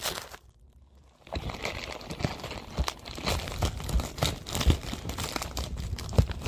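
A thin white bag being crinkled and pulled open by hand: irregular rustling and crackling, with a short near-quiet pause about half a second in.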